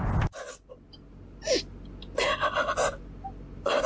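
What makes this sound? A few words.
woman crying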